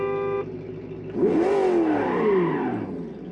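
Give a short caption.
Electric motor of a 1/10-scale RC car chassis whining as the throttle is worked, with its wheels turning free.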